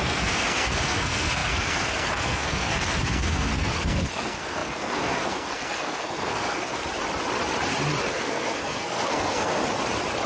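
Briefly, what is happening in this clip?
Heavy tropical-storm rain and strong wind, a steady loud rushing hiss.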